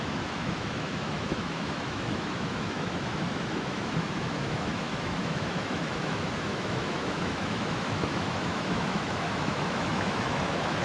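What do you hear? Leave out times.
Mountain creek rushing over rocks.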